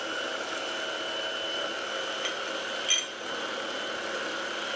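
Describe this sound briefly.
Small countertop blender running steadily as it emulsifies garlic, egg white and a slow drizzle of oil into a thick dip.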